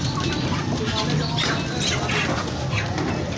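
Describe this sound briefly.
Live chickens in a wire cage clucking in short, scattered calls over background voices.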